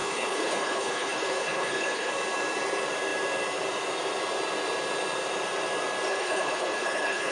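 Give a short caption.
Miele Scout RX3 robot vacuum cleaner running on carpet: a steady whir of its suction fan and brushes, with a constant high-pitched whine over it.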